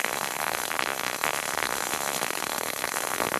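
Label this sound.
welding arc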